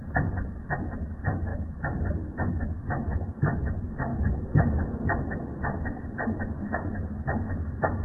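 Replica Ernst Plank tripod toy steam engine running, its mechanism clicking in a quick, somewhat uneven rhythm of about three to four clicks a second over a low rumble.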